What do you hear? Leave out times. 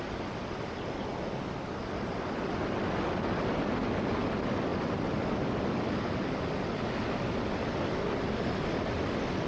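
Sea surf breaking and washing on a pebble beach.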